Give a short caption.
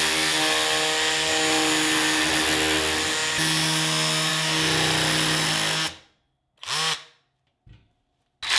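Parkside PKGA 20-Li C2 cordless multi-tool with its detail-sander attachment running while sanding a wooden board: a steady motor hum with the hiss of sandpaper on wood.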